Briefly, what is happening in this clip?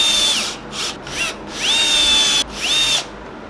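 Cordless drill driver driving screws into a wooden strip: several runs of motor whine, each quickly rising in pitch and holding steady, some of them just short pulses as a screw is snugged down.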